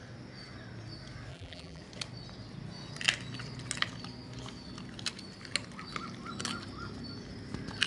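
A dog crunching on a chicken foot, with irregular sharp cracks as it bites down, the loudest about three seconds in.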